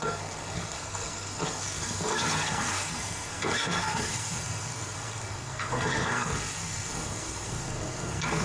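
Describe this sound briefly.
Chana dal with tomatoes and green chillies frying in oil in a metal pot, sizzling steadily while the masala is roasted (bhuna). A metal slotted spatula stirs and scrapes the pot in about six separate strokes.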